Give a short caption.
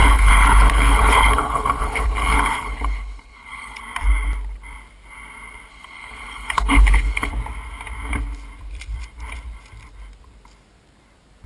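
Mountain bike rolling over rough grass.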